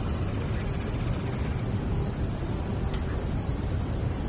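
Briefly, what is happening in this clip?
Crickets trilling in a steady, continuous high-pitched chorus, with fainter, irregular chirps from other insects above it.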